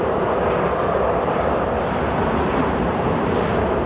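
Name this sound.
jet engine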